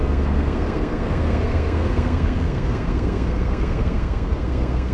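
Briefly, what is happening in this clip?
BMW R1200GS boxer-twin motorcycle engine running under way, heard over heavy wind rumble on the microphone.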